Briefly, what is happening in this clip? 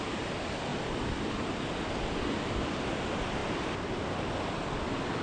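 Small waves breaking and washing up a sandy beach in a steady wash of surf, with wind gusting on the microphone now and then.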